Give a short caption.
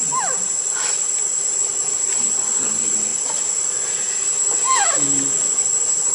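A steady high drone of insects.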